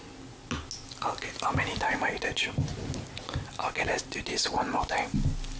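Close-up ASMR whispering into the microphone, with sharp mouth or tapping clicks among it. It starts with a single click about half a second in and runs until just before the end.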